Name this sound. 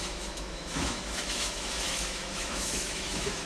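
paper napkin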